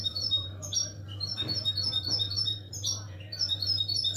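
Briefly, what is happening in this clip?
European goldfinch singing.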